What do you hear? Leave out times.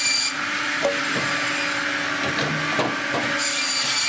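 Firewood processor at work, cutting and handling logs. A few knocks.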